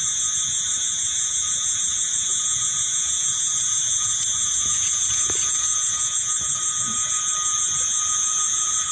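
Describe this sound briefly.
Night insect chorus, crickets trilling steadily in a high, fine-pulsed buzz, with a lower continuous hum underneath.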